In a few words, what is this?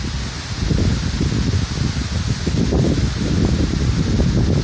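wind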